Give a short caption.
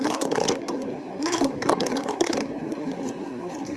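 Typing on a computer keyboard.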